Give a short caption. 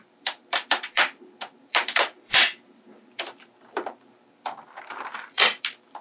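Small magnetic balls clicking as they snap onto a panel of other magnetic balls: sharp, irregular single clicks, with softer scraping between them.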